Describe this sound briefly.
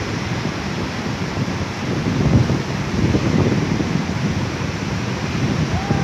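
Steady rushing noise of a tall waterfall plunging into a rocky pool.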